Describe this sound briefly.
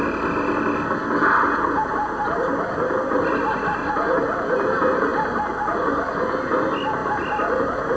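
Crowd of spectators chattering together along a street, a steady hubbub with no single voice standing out. Several short high tones break through it at intervals.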